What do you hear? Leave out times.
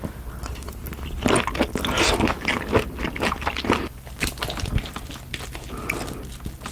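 Close-miked chewing of raw crayfish (spiny lobster) sashimi.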